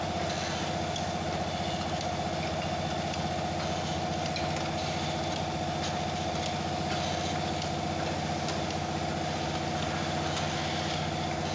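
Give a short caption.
Automatic inspection line for aerosol cans running: a steady motor hum with many small clicks as the cans knock against each other along the conveyor and in the rotary star wheel.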